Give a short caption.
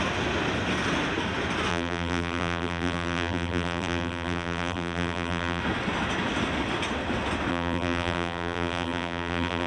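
Freight cars rolling past (tank cars, flatcars and empty double-stack well cars): a steady, loud rumble of steel wheels on rail with a clickety-clack over the rail joints.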